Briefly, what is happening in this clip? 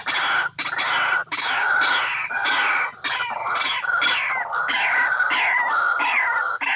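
Watercock calls.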